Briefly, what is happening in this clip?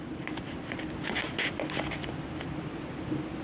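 Shiny iridescent origami paper crinkling and crackling as fingers press and shape its folds, with irregular sharp crackles throughout. A faint steady hum runs underneath.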